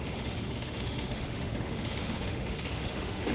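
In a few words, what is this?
diesel locomotive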